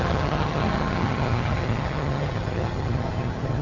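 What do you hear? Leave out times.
A motor vehicle engine running steadily, its speed shifting a couple of times.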